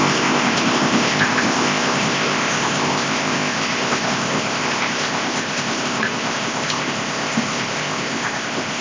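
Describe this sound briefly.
Steady rain falling, a continuous hiss of drops with faint individual ticks.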